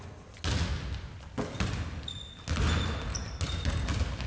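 Basketballs bouncing on a hardwood gym floor: several separate thuds that echo through the hall, the loudest about half a second in and again about two and a half seconds in.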